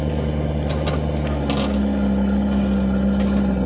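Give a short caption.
Diesel engine of a JCB 3DX backhoe loader running steadily as it dumps soil into a tractor trolley and swings its arm back, with a few faint clicks.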